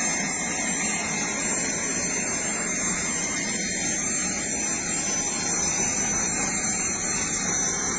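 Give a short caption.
Steady, loud engine noise: an unbroken rush with a thin high whine running through it.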